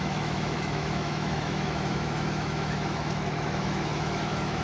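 Concrete mixer truck's engine running steadily with its drum turning, while it pours concrete down the chute.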